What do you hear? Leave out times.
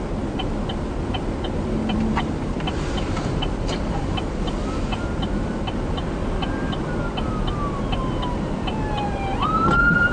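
A police car's siren wailing.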